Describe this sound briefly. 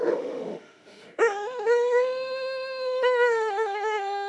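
Staffordshire bull terrier vocalising for attention.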